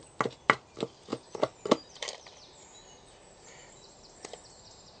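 Wooden pestle pounding boiled gongura leaves and green chillies into a paste in a stone mortar: quick dull thuds, about four a second, stopping about two seconds in.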